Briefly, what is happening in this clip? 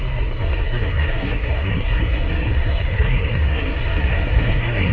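Pickup truck engine running on the move, rising in pitch as it speeds up shortly before a sudden cut.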